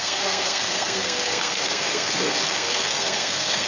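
Sliced bitter gourd and egg sizzling in a wok, a steady hiss that does not let up.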